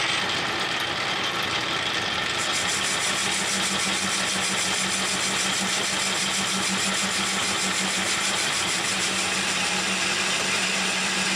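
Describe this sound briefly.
Metal lathe running while a carbide insert turns down a cast iron bar: a steady motor hum under the hiss of the cut.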